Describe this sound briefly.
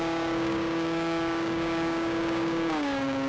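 Electric motor of a Modelhob Escuela model plane in flight, heard through the FPV onboard audio as a loud, steady whine.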